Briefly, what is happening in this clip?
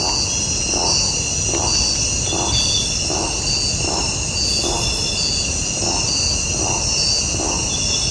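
Insects, likely crickets, chirping in a steady high chorus.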